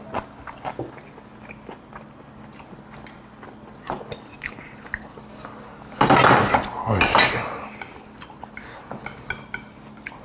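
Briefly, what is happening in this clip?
Close-miked chewing and biting of braised pork back ribs, kimchi and rice, with short clicks of chopsticks and a wooden spoon against the pot and bowls.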